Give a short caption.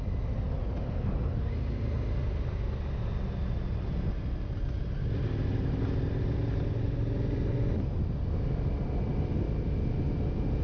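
KTM 1090 Adventure R's V-twin engine running steadily at cruising speed, heard from on the bike.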